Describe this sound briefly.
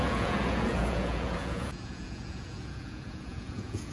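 An electric multiple-unit train accelerating past, its traction motors giving a steadily rising whine over the rumble and rhythmic clicks of its wheels on the rails.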